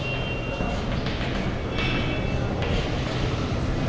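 Chalk scratching and tapping on a blackboard as a diagram is drawn, with a couple of short high squeaks, over a steady low background rumble.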